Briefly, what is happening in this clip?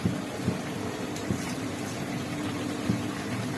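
Vegetables simmering in their steaming water in an aluminium wok, a steady hiss over a low hum. A wooden spatula ticks lightly against the pan as raw onion is stirred in.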